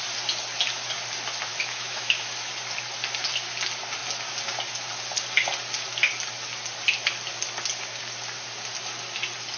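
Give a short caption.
Thin pancake batter sizzling and crackling in hot oil in a frying pan on high heat.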